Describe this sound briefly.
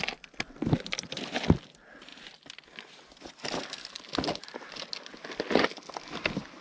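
Hikers' footsteps on a mountain path: irregular steps, uneven in loudness.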